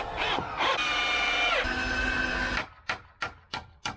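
Cordless drill-driver running a screw into the wooden frame, its whine dropping in pitch about two seconds in, then stopping; after it come a string of sharp taps, about three a second.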